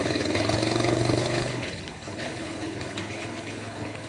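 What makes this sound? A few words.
vehicle engine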